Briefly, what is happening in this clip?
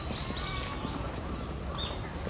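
Songbirds chirping and calling over and over in the trees.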